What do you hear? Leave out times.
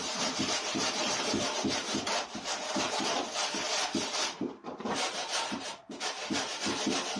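Hand tool scrubbing rapidly back and forth along the charred surface of a burned wooden board, brushing off the char.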